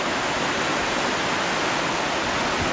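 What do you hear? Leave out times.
Glacial meltwater river rushing out from under Cox Glacier: a loud, steady rush of water.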